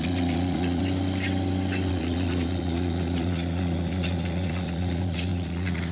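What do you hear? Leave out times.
Tractor engine running steadily with a low, even hum.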